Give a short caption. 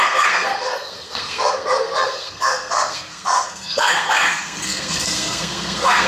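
Pug barking over and over in short, sharp barks, a quick run of them, a brief lull.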